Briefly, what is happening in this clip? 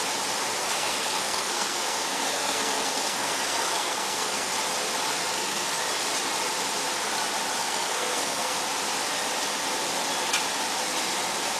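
A high-speed CNC drilling center feeding a 24 mm HSS twist drill at 265 rpm down through a 64 mm stack of four plates, with coolant jets spraying at the cut. It makes a steady rushing hiss of coolant and cutting, with a steady machine tone under it.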